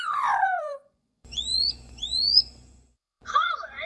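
People imitating a snow-capped manakin's call: a voice swoops high and slides down in pitch, then two short rising whistles follow.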